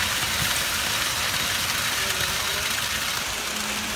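Wet concrete pouring from a mixer truck's chute into a post hole, a steady gritty rain-like hiss. A steady low hum joins near the end.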